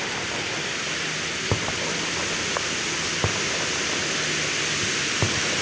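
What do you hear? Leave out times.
Three linked BUGANO Everest ground fountains burning together: a steady rushing hiss of spraying silver sparks that grows gradually louder.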